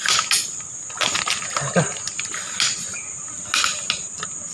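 Insects droning steadily in one high tone, with a scattering of sharp clicks and taps, the loudest about a quarter-second in and again near three and three-quarter seconds.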